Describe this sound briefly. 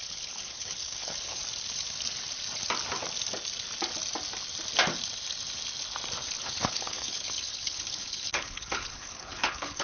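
A screwdriver scraping and prying at torn foil-faced lining in the bottom of a solar hot water collector: scattered sharp scrapes and crackles over a steady hiss.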